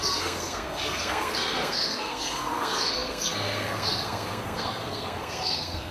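Small birds chirping: short, high calls, each dropping in pitch, repeated about twice a second.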